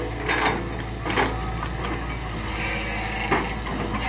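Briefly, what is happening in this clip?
Hitachi crawler excavator's diesel engine running steadily under load while it pushes over rubber trees. Several sharp cracks and knocks of splitting wood and branches break through it.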